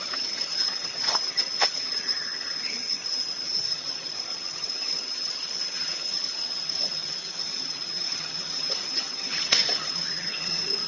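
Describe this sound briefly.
Steady high-pitched drone of forest insects, two even tones held throughout.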